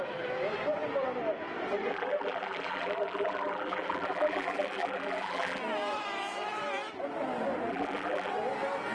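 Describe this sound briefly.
Several car-cross buggies racing on a dirt track, their high-revving motorcycle engines rising and falling in pitch together as they accelerate through the corners.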